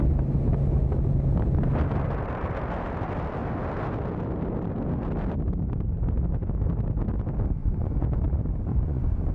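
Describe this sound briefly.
115-horsepower outboard motor running flat out on a speeding boat, a steady drone under rushing water and wind buffeting the microphone.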